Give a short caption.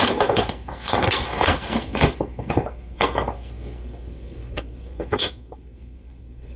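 Kitchen handling sounds.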